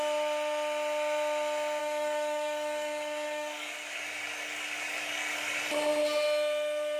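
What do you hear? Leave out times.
CNC router spindle whining steadily as its bit carves into a wooden panel, with the rasp of the cut over the whine.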